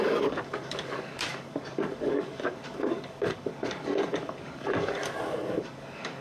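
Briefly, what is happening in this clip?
Hand work on leather: irregular rubbing and scraping strokes, coming in bursts, with scattered light clicks and taps.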